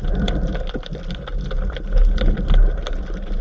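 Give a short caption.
Muffled underwater sound heard through a camera's waterproof housing.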